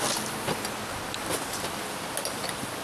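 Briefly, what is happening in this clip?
Footsteps on bare dirt and gravel with scattered light clicks and rattles from a carpenter's tool belt and tape measure, over a steady outdoor hiss.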